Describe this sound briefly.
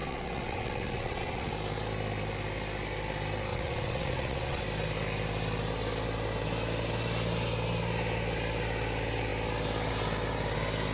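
A John Deere tractor's diesel engine running steadily, the level holding even with only slight swells.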